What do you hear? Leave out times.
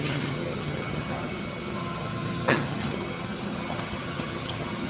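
A cotton swab and cloth rubbing and scrubbing across a TV panel's circuit board, over a steady low hum.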